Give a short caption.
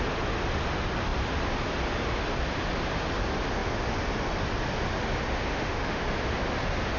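A full reservoir overflowing its dam's curved concrete spillway: a loud, steady rush of falling water crashing onto the rocks below.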